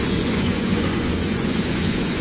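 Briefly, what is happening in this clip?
Water from a shower-head sprayer falling in a steady shower onto cocopeat-filled seedling trays, soaking the cocopeat through before sowing, with a steady low rumble underneath.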